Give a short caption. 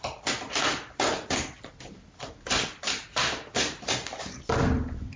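Golden Tarot cards being shuffled by hand.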